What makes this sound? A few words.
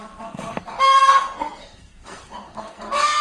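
bird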